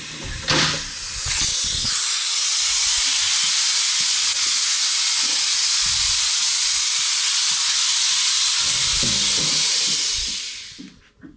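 Air-operated motorcycle lift being let down: a couple of knocks as the release is worked, then a steady loud hiss of air escaping for about nine seconds, tapering off near the end as the table reaches the floor.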